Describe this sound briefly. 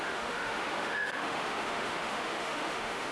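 Steady hiss of surf breaking along a sandy beach.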